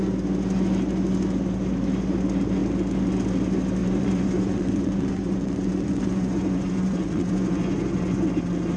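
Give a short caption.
Mahindra compact tractor's diesel engine running steadily at working speed with a constant hum, driving a brush hog (rotary cutter) through tall grass.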